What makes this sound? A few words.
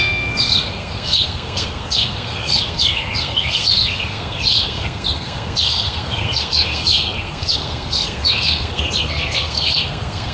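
birds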